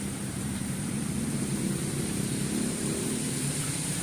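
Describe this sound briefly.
Road traffic.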